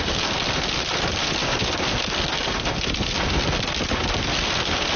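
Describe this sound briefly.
Hail and heavy rain hitting a car's windshield and body, heard from inside the car: a loud, steady clatter of countless small impacts over a constant wash of rain.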